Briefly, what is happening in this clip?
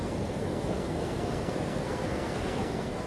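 Ocean surf: waves breaking and washing up over sand among rocks, a continuous rushing that swells and ebbs.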